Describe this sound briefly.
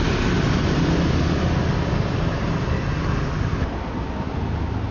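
Street traffic of small motor scooters running past at close range.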